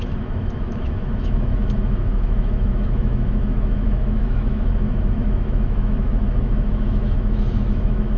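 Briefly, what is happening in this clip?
Toyota Tacoma engine idling steadily, heard from inside the cab.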